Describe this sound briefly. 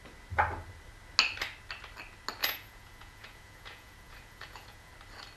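Scattered metal clicks and light knocks as a grinding disc is fitted onto an angle grinder that is not running.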